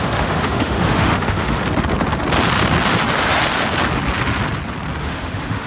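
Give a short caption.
Steady wind rush on the microphone of a moving motorcycle, with vehicle and road noise beneath.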